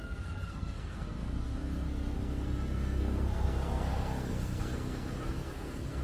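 A motor vehicle passes close by on the street. Its engine grows louder to a peak about three and a half seconds in, then fades.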